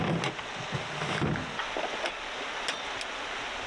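Several short knocks and clicks of hard plastic tool cases being handled on plywood shelves, over a steady hiss.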